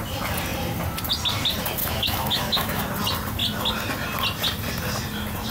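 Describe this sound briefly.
Young chicks peeping.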